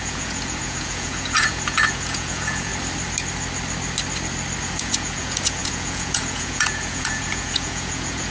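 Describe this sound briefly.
Chopsticks and tableware clinking: a dozen or so short, sharp clicks and light clinks against bowls and plates, in scattered clusters. Underneath, crickets keep up a steady high trill and there is a low hum.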